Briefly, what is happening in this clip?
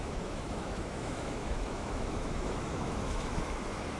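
Ocean surf: waves breaking and washing in over shallow water, a steady rushing noise.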